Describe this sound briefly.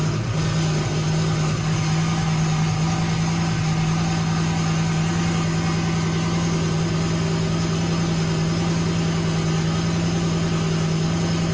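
Turbocharged 5.3-litre LS V8 idling steadily at a raised warm-up idle of about 1100–1250 RPM. The rewired idle air control valve is now holding the idle speed on its warm-up target.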